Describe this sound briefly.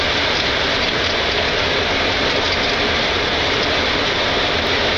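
Boeing 747-8's GEnx-2B turbofan engines in reverse thrust on the landing roll: a steady, even rush of noise that does not change.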